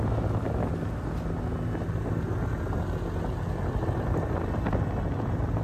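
Motorcycle engine running steadily while riding at road speed, with wind buffeting the microphone on the moving bike.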